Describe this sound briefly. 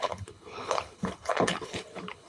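Chewing of grilled moose shashlik close to the microphone, mixed with a fork clicking and scraping in a plastic food container: irregular clusters of short crunches and clicks.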